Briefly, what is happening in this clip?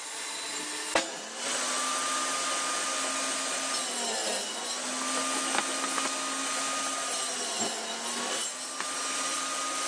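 Table saw running and ripping a softwood board lengthwise: a steady motor whine with the hiss of the blade cutting wood, the whine dipping in pitch several times.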